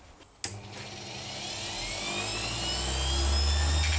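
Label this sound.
power tool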